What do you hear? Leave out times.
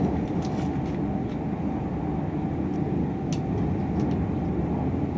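Steady hum inside a Southeastern Class 395 Javelin electric multiple unit standing at a platform, from its onboard equipment running while stationary.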